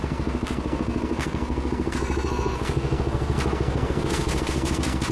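Honda XR250 Tornado's air-cooled single-cylinder engine idling steadily, with an even, fast exhaust beat; this bike runs a 290 cc Athena big-bore kit and a 34 mm flat-slide carburettor. A run of rapid light ticks sounds over the last two seconds or so.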